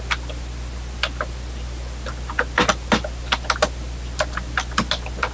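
Typing on a computer keyboard: separate keystroke clicks, sparse at first with a short pause, then a quicker run of keystrokes through the second half, over a steady low hum.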